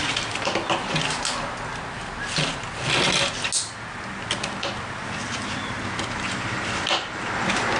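Scattered knocks, clicks and scrapes of a homemade gasoline vaporizer canister being handled as its lid is worked loose, with a few sharper clacks in the second half.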